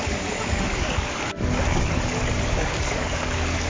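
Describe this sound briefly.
Shallow rocky stream rushing and splashing over stones, a steady wash of water close to the microphone.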